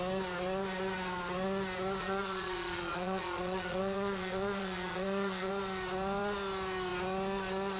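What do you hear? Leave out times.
Go-ped scooter's small two-stroke engine running under the rider, its revs wavering quickly with the throttle.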